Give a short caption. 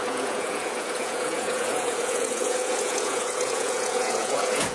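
G-scale model locomotive's electric motor and gears whining steadily as the train runs, heard from a camera riding on the train.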